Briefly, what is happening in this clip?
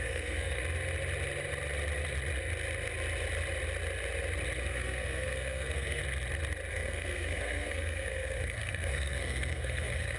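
Norton 750 Commando's parallel-twin engine pulling hard under load, heard from on the bike.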